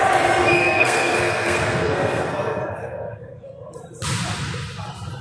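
Voices echoing in a large sports hall, dying down. Then, near the end, a volleyball is struck by hand twice, sharp hits that ring in the hall.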